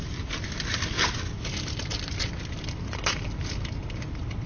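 Steady low rumble of a car interior with two short, sharp plastic crackles, about a second in and again a little after three seconds, as a plastic toy egg and its foil wrapper are handled.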